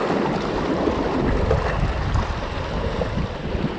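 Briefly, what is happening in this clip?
Small wind-driven waves lapping against a rocky lakeshore, with wind buffeting the microphone.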